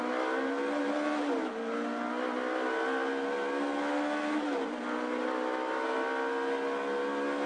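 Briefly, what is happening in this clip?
Ferrari F430 GT3's V8 engine at racing speed, heard from inside the cockpit: its pitch climbs through the gears with a sharp drop at each upshift.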